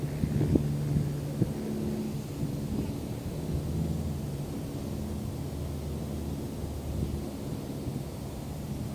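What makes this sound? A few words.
engine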